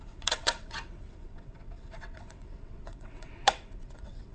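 Light clicks and taps of a plastic horn strobe and its mounting plate being handled, with three sharp clicks close together about half a second in and a louder single click near the end.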